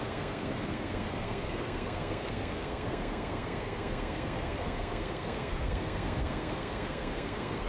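Water pouring over a small concrete spillway weir, a steady rushing sound.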